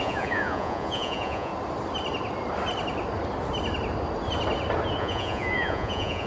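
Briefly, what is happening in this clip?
White-throated kingfisher calling.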